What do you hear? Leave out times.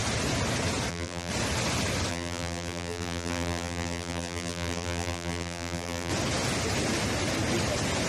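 Muddy floodwater torrent rushing, a loud steady rush of water.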